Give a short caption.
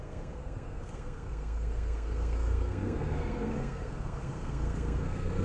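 A Suzuki Every Wagon kei van driving on a city street: steady low engine and road noise.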